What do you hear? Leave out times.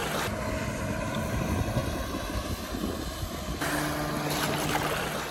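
Motorboat's V8 marine engine running, its steady hum coming and going under rushing water and wind buffeting the microphone.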